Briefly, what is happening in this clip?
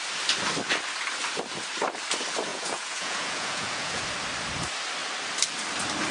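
Wind and rain of a thunderstorm: a steady loud rush broken by many sharp cracks and gusts hitting the microphone.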